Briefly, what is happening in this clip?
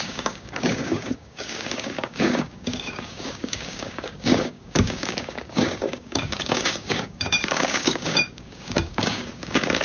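Slime covered in a layer of thin metallic foil being pressed and kneaded by hand. The foil crinkles and crackles, with sharp pops and clicks.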